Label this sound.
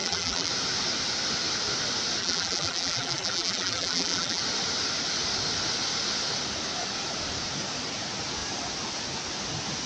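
waterfall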